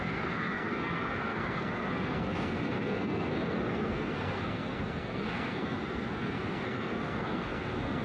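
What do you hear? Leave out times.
Container freight train running past at speed.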